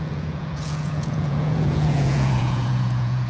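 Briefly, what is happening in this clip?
A road vehicle driving past.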